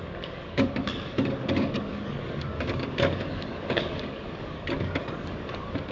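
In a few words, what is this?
hockey pucks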